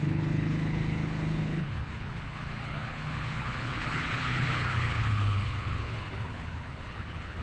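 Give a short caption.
Motor vehicle traffic: a steady low rumble.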